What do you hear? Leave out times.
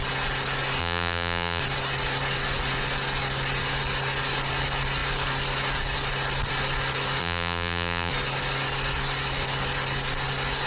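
Turbocharged Toyota Avanza engine running at a steady cruise, its drone mixed with tyre and wind noise, holding one pitch and level with no revving.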